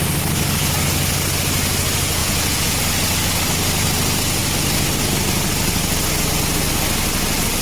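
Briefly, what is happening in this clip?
Vibratory polishing machine running steadily with wet polishing media: a low motor hum under a constant hiss of the media churning in the bowl.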